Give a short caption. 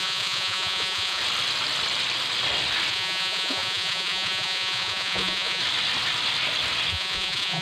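Spice-coated chicken deep-frying in hot oil in a wok, a steady, even sizzle with a few dull low knocks.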